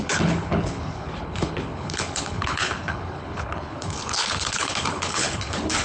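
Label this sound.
clatter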